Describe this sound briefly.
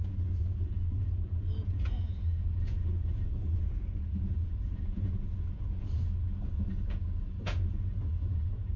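Steady low rumble of a moving passenger train heard from inside the carriage, with scattered short clicks and knocks.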